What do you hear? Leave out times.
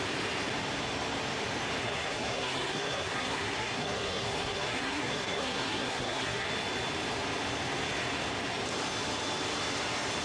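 Jet aircraft turbine noise running steadily: a loud, even rush with a thin high whine.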